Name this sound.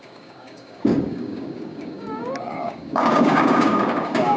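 bowling ball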